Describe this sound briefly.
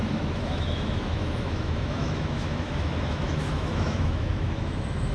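City bus heard from inside the cabin: the engine runs with a steady low rumble as the bus idles and pulls away.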